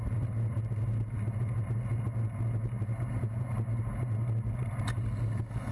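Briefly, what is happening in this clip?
Loud, steady low rumble of wind and road vibration picked up by a handlebar-mounted GoPro Hero 2 on a bicycle riding on wet streets.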